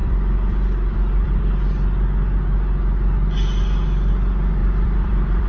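Steady low rumble of a car's engine heard from inside the cabin, with no other sound standing out.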